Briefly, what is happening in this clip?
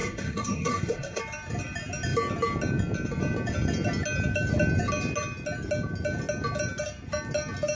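Many cowbells on a herd of Brown Swiss cows ringing together, a continuous overlapping clanging as the cattle walk and graze.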